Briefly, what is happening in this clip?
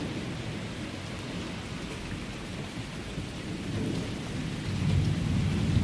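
Steady rain falling through a thunderstorm, with low rumbles of thunder rolling in several times.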